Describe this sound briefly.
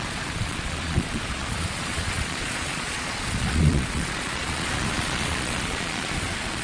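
Surf washing over a shallow rocky reef flat.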